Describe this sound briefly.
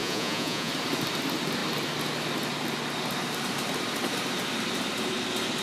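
O scale model trains running on the layout's track: a steady, even rumble of wheels and motors.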